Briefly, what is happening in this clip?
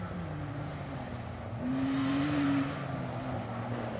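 BMW E30 rally car's engine revving hard, pitch climbing and falling through gear changes as the car slides on a loose dirt stage, with tyre skidding.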